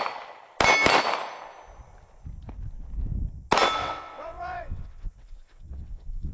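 Pistol shots at steel targets, each hit followed by the ringing clang of the steel plate: a single shot, a quick pair about half a second in, one near the middle, and another quick pair near the end.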